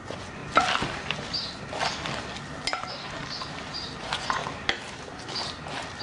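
Wooden salad fork and spoon tossing a lettuce salad in a glass bowl: leaves rustling, with scattered sharp clicks as the wooden servers knock against the glass.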